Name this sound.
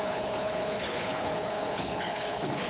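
forging hammer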